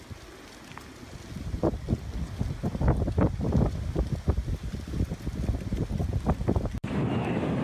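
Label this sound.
wind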